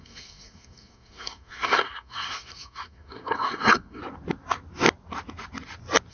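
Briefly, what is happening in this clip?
Folding knife blade slicing the seal stickers along the edges of a cardboard phone box: short scraping cuts and sharp clicks of the blade against the cardboard.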